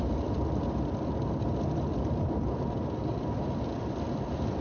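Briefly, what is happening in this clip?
Road and engine noise heard inside a moving car's cabin, a steady low rumble.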